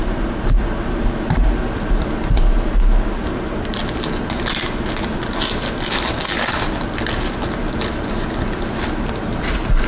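Trading cards being handled and flipped with small sharp clicks. Then, from about four to seven seconds in, a card pack's shiny plastic wrapper crinkles and tears as it is pulled open.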